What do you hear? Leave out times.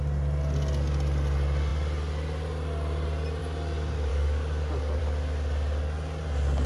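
Diesel engine of a Cat compact track loader running steadily under load as the machine drives and works its log grapple, with a few short squeals over it.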